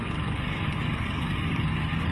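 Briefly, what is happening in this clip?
Engines of several off-road racing trucks running hard around a dirt track, heard as a steady, noisy engine drone with no single event standing out.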